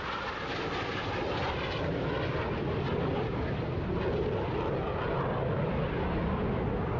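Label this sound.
jet engine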